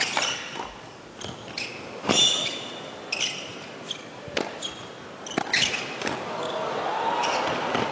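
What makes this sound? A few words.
tennis rally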